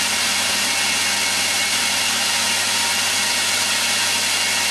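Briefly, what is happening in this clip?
Vertical milling machine running.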